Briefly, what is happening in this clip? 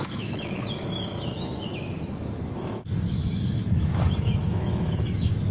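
Songbirds singing.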